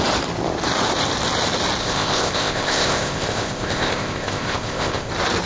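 Rustling and crackling of a person moving through forest undergrowth, with a sharp rustle just after the start and a longer stretch of rustling from about a half to three and a half seconds in.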